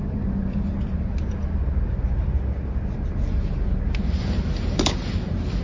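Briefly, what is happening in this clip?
Small knife scraping and cutting at the split rubber fuel hose of a Yamaha YBR 125: faint, repeated rasping strokes over a low, steady background rumble.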